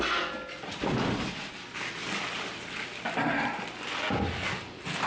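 Cardboard packaging scraping and plastic wrap crinkling as a stainless steel brewing kettle is lifted out of its box, with three knocks along the way.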